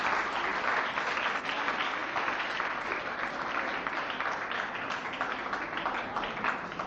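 Large audience of schoolgirls applauding: many hands clapping in a dense patter that thins out and stops near the end.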